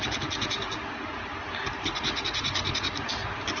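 A coin scraping the coating off a paper scratch-off lottery ticket in quick, rapid back-and-forth strokes, easing briefly about a second in before picking up again.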